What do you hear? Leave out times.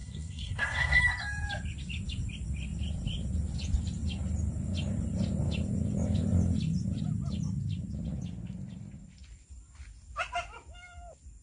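A rooster crowing.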